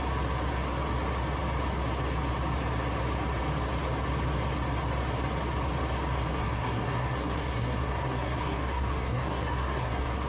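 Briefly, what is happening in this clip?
Steady, unbroken low hum and hiss of a gas stove burner running under a pot of simmering stew.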